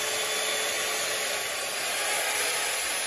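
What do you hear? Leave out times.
Maktec electric tile cutter running with no load: a steady high-speed motor whine with a rushing noise.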